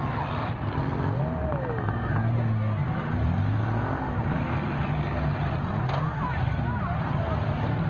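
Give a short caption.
Several front-wheel-drive demolition derby cars' engines revving up and down over one another as they manoeuvre and ram.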